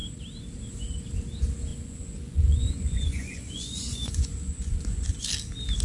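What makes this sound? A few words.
bird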